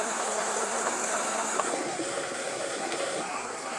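Portable gas camping stove burner running with a steady hiss under a kettle. The higher part of the hiss drops away about halfway through, and there is a light clink near the end.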